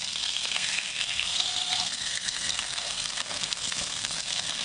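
Fish fillets sizzling steadily in a little oil in a non-stick frying pan while they are turned over with a fork and a silicone spatula.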